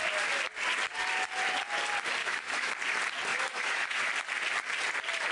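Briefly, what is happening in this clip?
A large audience applauding.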